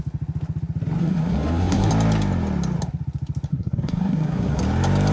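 ATV engine idling with an even chug, then revved up and let back down about one and a half seconds in, then revved again and held high as the four-wheeler pulls a log under load.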